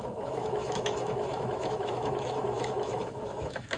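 Pfaff sewing machine running steadily as it stitches a seam around the layers of a cloth pad, stopping shortly before the end with a click or two.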